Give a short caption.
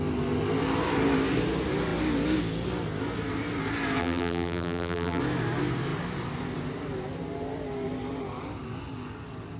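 Several dirt-track race car engines at full racing speed, their pitch wavering as they go round the oval.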